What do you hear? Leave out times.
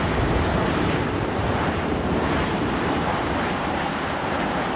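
Airbus A380 jet engines.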